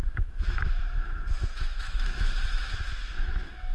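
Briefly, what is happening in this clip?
Footsteps and scattered knocks and clicks of gear handling as a player moves, against a steady background hum.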